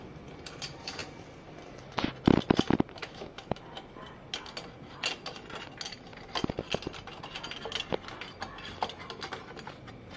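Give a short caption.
Socket ratchet wrench clicking in short runs as bolts on a scooter's exhaust elbow are tightened.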